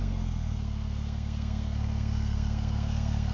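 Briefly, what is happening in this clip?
2008 Porsche 911 Turbo's twin-turbo flat-six cold-starting: a couple of clicks.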